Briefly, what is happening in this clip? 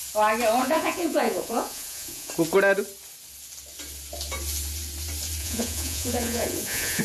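Oil sizzling steadily in a kadai as food fries and is stirred.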